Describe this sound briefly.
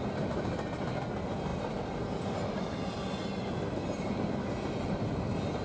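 Train rolling steadily past, its railcar wheels clacking over the rail joints, with a faint high wavering wheel squeal.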